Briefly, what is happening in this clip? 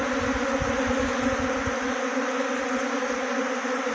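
Swarm of honey bees buzzing around a wooden hive box: a steady, unbroken hum of many bees in flight.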